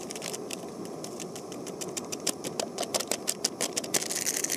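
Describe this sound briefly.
Backpacking gas stove burning steadily under a pot of water, a continuous hiss.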